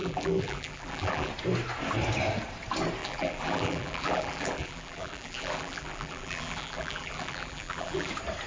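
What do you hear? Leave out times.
A nursing sow and her piglets making short, irregular sounds.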